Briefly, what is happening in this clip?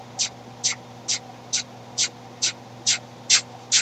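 A Slinky being passed back and forth between the hands.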